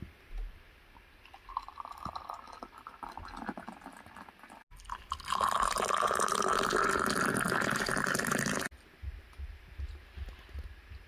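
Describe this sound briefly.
Tea poured from a porcelain teapot into glass cups.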